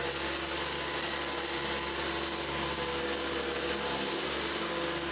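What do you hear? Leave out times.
A 1975–76 Hoover Convertible U4123 upright vacuum cleaner running steadily as it is pushed over carpet. Its motor and beater-bar brush roll make a loud, even whine.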